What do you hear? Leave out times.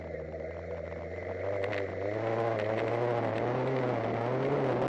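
Wreck-race car's engine, heard from on board, revving hard through the laps with its pitch rising and falling.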